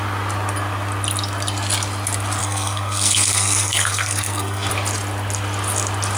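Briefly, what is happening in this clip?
Chopped onion, wet from its soaking water, being scooped out of a glass bowl and dropped into mashed avocado: short wet rustles and drips with a few light clicks.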